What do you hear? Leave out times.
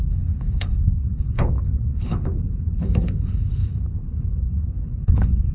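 A handful of irregular metal clicks and clacks as a truck's pintle hook safety latch is worked by hand, over a steady low background rumble.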